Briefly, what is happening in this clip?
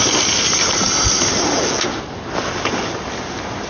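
Baitrunner-style fishing reel's freespool clicker ratcheting fast as a barbel takes line off the spool.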